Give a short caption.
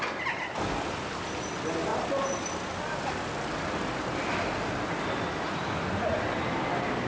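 Street traffic with a large vehicle's engine running as a steady low hum, and people's voices over it.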